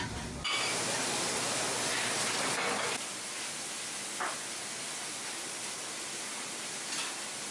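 Kitchen sounds: a sudden loud hiss lasting about two and a half seconds, with a sharp knock near its end, then a steady quieter hiss with a couple of light clicks as a metal ladle spreads sauce over pizza dough.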